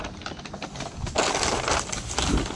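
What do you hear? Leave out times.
Handling noises: crinkling and small clicks and knocks, as of foil sheeting, bottles and pots being moved.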